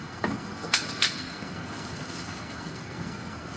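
Three sharp metallic clacks within about a second from a handgun being worked by hand to clear a jam, as the slide is racked and the pistol handled.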